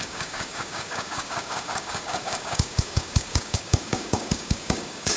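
Flour-filled fine-mesh sieve tapped by hand in a steady rhythm, about five taps a second, sifting flour into a bowl. The taps are soft at first and firmer from about halfway, with two louder knocks near the end.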